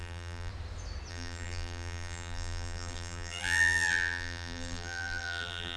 Pfaueninselchaussee, Berlin, Germany - caged and free voices
cocks and peacocks, spoken words, steps, wind in tree crowns